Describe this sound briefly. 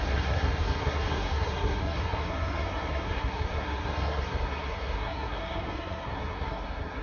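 CSX freight train's rear cars rolling past and receding, the rumble of wheels on rail fading steadily as the higher sounds die away first.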